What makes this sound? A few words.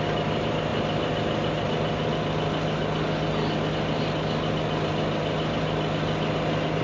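truck engine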